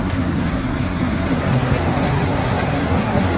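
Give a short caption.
A motor running steadily.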